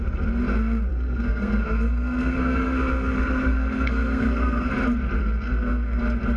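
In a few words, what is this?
UTV engine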